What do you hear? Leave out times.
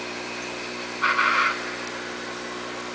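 Steady electrical hum of aquarium equipment.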